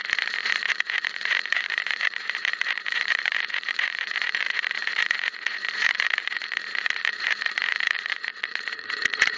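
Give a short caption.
Road noise of a moving bicycle heard through a bike-mounted camera: a steady rattling hiss from the tyres and the frame's vibration on the tarmac, thick with small clicks from bumps.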